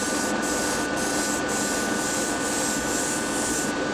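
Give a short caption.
Paint spraying onto small diecast model car parts in many short hissing bursts, over the steady hum of a motor.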